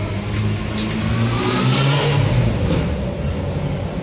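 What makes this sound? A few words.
vehicle engine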